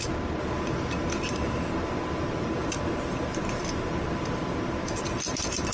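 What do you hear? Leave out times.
Small metal clicks and taps from an M1A (M14) trigger group, the hammer and trigger housing, being handled and fitted together during reassembly.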